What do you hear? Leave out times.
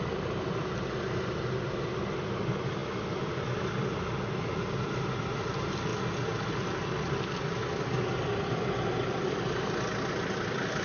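Dodge Sprinter 2500 van's engine running steadily at low speed, heard from inside the cabin.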